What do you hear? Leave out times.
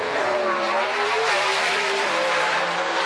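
Door-bodied V8 drag car at full throttle accelerating down the strip.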